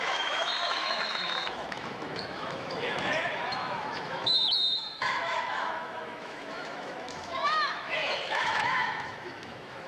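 Gym crowd and players' voices echoing in a large hall during a basketball game, with a referee's whistle held for about a second and a half just after the start and a short blast about four and a half seconds in.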